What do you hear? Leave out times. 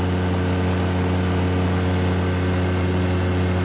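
Valdai light aircraft's engine and propeller droning steadily in the cabin during climb-out.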